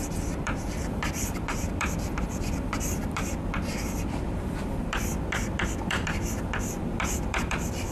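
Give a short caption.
Chalk writing on a blackboard: short, irregular taps and scratches as each letter is stroked, coming in clusters with brief pauses between words.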